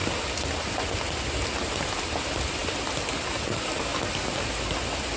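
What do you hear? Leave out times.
Steady rain falling on garden foliage, with many single drops striking sharply close by.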